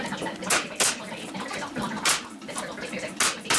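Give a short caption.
Pneumatic nail gun firing seven sharp shots, spaced unevenly in pairs and singles, driving nails into wooden boards.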